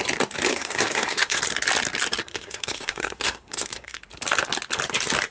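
Silver anti-static bag crinkling and crackling as hands work a mini PC out of it: a dense, continuous run of crackles.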